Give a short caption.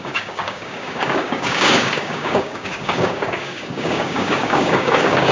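Grow-tent fabric rustling and scraping as it is pulled and stretched over the steel-tube frame.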